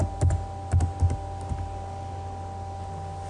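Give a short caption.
Computer keyboard being typed on: quick, irregular runs of key clicks as an email address is entered.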